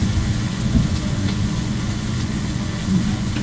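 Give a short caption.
Chicken pieces sizzling steadily on a hot flat-top griddle, with a few light clicks, over a steady low hum.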